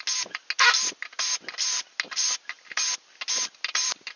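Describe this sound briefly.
Hilti SID 6-22 cordless impact driver backing 2-inch screws out of a wooden post: a quick, irregular run of short clicks with several louder bursts.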